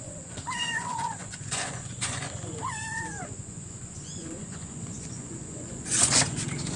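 Kitten meowing twice, about half a second in and again about two and a half seconds in, each call about half a second long. A short scratchy burst about five and a half seconds in is the loudest sound.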